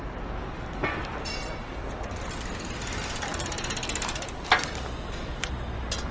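Bicycle freewheel ticking rapidly as the rider coasts, over a low steady rumble, followed by a couple of sharp clicks as the bike comes to a stop.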